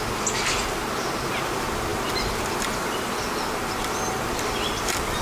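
Honeybees buzzing around an opened hive, a steady hum, with a couple of light knocks from the wooden hive boxes being set back in place near the end.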